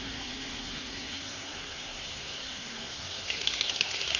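Small DC motor driving a 3D-printed centrifugal water-jet pump, running with a steady electric whine. About three and a half seconds in, water starts spattering out with a crackling, rain-like sound as the pump begins to pump.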